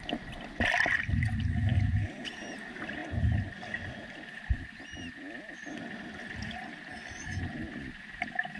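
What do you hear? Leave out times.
Florida manatees squeaking and squealing underwater, short high chirps repeating throughout, over gurgling water and low rumbles.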